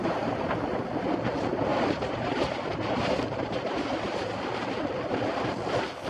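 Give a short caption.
Wind buffeting a cyclist's action-camera microphone while riding, a steady loud rumble.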